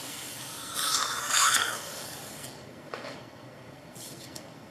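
Dental suction tip hissing and slurping saliva in the mouth, loudest about one and a half seconds in, then cutting off. A short knock and a few faint ticks follow.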